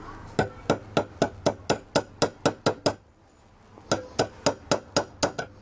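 Rapid light hammer taps, metal on metal, driving the impeller key into the keyway on a monoblock water pump's shaft: about four taps a second, with a pause of about a second midway.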